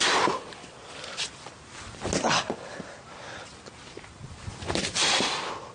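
Baseball smacking into a leather glove three times, about two and a half seconds apart, during a game of catch. Each sharp pop is followed by a brief rustle of movement.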